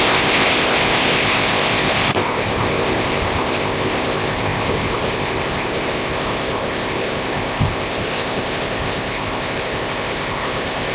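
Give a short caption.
Heavy rain falling, a loud steady rush.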